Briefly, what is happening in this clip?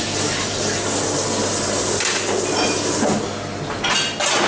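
Cocktail being built in steel bar tools: aged rum poured through a jigger into a shaker tin, with clinks of the metal jigger and tins.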